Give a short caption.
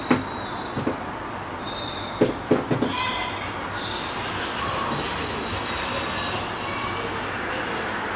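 Small birds chirping in short, scattered calls over a steady low background rumble.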